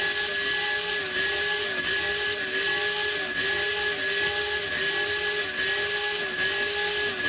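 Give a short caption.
Metabo TS 254 table saw running while cutting into a thick softwood beam.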